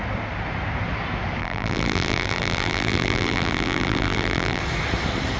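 Steady outdoor background rumble and hiss that swells slightly about one and a half seconds in, with a faint hum in the middle.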